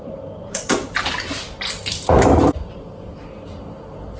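A woman gagging and retching on a shot of apple cider vinegar, in two bouts, the second and loudest about two seconds in, bringing the liquid back up with a wet splash.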